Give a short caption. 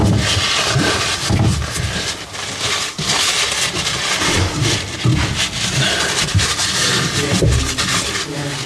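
Handling noise under a sink: a cloth rag rubbing on copper pipe to wipe off excess soldering flux, with rustling and scattered sharp knocks as tools and pipework are handled.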